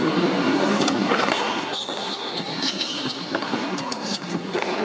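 Arena crowd noise after a point dies down, followed by short sharp ticks of a tennis ball being bounced on the court by the server before his serve.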